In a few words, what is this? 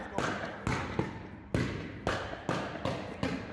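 car exhaust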